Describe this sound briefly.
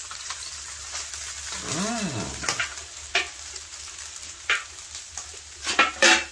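Hot water and melting beeswax sizzling faintly in a roaster pan, with knocks and clacks of a metal utensil against the pan as the bagged wax is worked.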